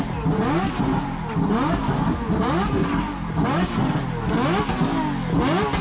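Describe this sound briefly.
Supercar engine revved hard in quick repeated blips, its pitch jumping up and down, with sharp crackles over the top.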